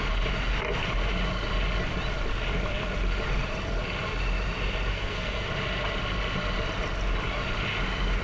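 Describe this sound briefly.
Dirt bike engine running steadily while riding a bumpy dirt track, mixed with wind noise.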